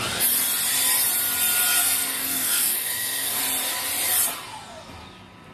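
Miter saw motor spinning up and its blade cutting through a wooden board, a loud, hissing cut of about four seconds. Then the motor winds down with a falling whine.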